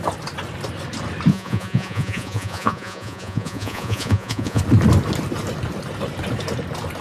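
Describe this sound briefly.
Several mastiffs eating raw turkey: wet chewing and slurping with scattered short crunches as they bite through the bones.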